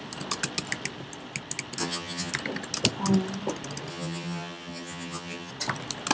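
Quick, light clicks and taps at a table, several a second and uneven, faint overall, with a brief low murmur a little after the middle.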